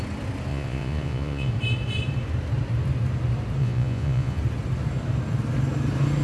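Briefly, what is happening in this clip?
Cars, a van and motorcycles passing close by in a procession, their engines running.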